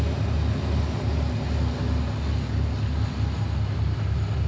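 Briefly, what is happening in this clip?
Twin-section 2TE10-series diesel locomotive with 10D100 two-stroke opposed-piston engines working hard under load, a loud deep drone as it hauls a freight train past.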